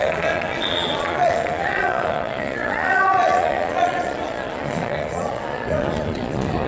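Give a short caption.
Referee's whistle in a gym.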